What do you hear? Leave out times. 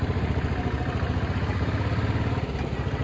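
Motorcycle engine running steadily while riding along a road.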